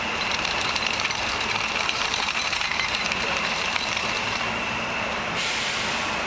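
Steady engine drone under a hiss, with a thin high whine held throughout; a brighter hiss joins about five and a half seconds in.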